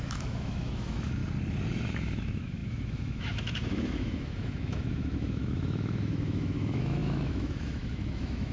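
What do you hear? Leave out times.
Honda Transalp motorcycle engine running at low speed in a ride-by-the-throttle manoeuvre, with the revs rising and falling several times.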